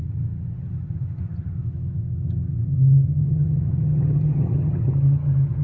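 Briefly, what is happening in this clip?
Dinan-tuned BMW E39 M5's V8 heard from inside the cabin, pulling hard through the gears: the engine note climbs in pitch, drops at each shift and climbs again several times.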